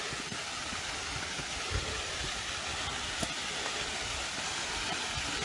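Steady rushing hiss of a small forest waterfall, growing slightly louder, over a low irregular rumble of wind and handling on the walking microphone. A couple of small knocks sound about one and a half and three seconds in.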